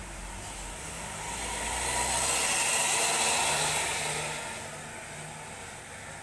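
Intercity coach with an Adiputro Jetbus2 body driving past close by: its engine hum gives way to engine and tyre noise that swells to a peak about two and a half seconds in, then fades as it pulls away.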